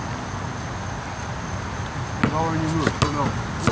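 A basketball bouncing on an outdoor asphalt court: three sharp bounces in the second half, the first about two and a half seconds in. A steady high insect tone runs underneath.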